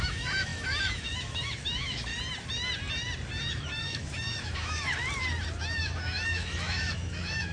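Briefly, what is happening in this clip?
A flock of gulls calling.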